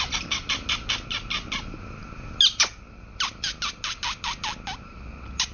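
Rapid squeaky kissing noises made through pursed lips to a kitten, several a second, in two quick runs with two louder squeaks between them about two and a half seconds in.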